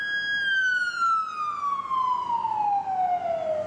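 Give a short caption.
Fire apparatus siren wailing, each sweep rising quickly and falling slowly.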